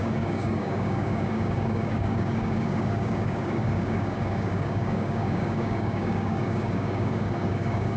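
Steady low background hum and hiss with a few faint constant tones and no distinct events.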